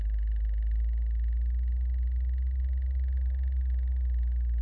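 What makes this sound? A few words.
car engine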